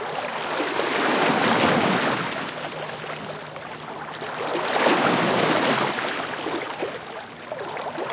pope sailing wake
wake of a metallic sailing barge, low speed, close up.
Recorded at the pope.
small waves.
No motor
Arcachon, France, 2021.
Recorded with schoeps MS
recorded on Sounddevice 633
waves, sea, fifeld-recording, water, movement, stern